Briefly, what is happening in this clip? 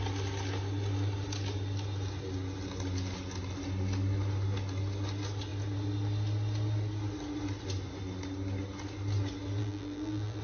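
Electric lawn mower running, a steady motor hum whose pitch sags briefly a couple of times.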